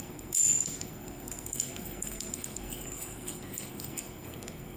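Metal tools being handled and set down on a table: one sharp clack about half a second in, then a few lighter clicks and clinks.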